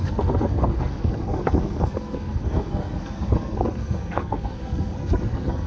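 Wind buffeting the microphone on a small open boat, with a heavy low rumble. Scattered clicks and knocks come as a pot line is hauled in by hand over the side.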